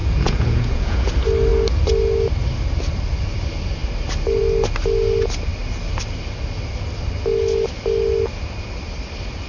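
Phone ringback tone of an outgoing call that is not yet answered: three double rings, each a pair of short, low, steady beeps, about three seconds apart. A low steady rumble lies beneath.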